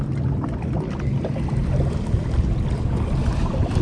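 Steady low rumble of water against a fishing kayak's hull with wind on the microphone, with scattered faint ticks.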